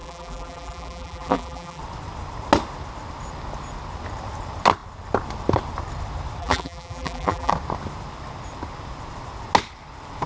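A small axe chopping into a piece of firewood stood on end on a stump: five sharp wooden chops a second or two apart, with lighter knocks between them. The last chop, near the end, splits the piece.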